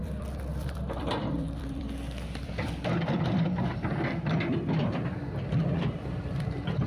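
Hydraulic crawler excavator's diesel engine running under load, with irregular cracking and crunching as its bucket tears up brush and palm stumps and fronds. The crunching starts about a second in and comes thick and fast from about three seconds in.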